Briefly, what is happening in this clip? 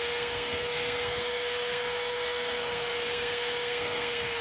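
Electric rotary tool with a small disc grinding into the worn, chewed splines of an engine sprocket shaft.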